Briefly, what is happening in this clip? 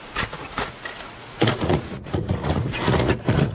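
VHS video deck's tape mechanism.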